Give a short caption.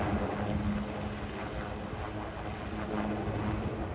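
Super Puma/Cougar twin-turbine helicopter flying a display.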